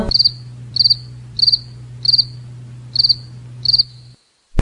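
A cricket chirping, about six short high chirps spaced less than a second apart, over a faint steady low hum. The chanting fades out at the start, and sound swells back in just before the end.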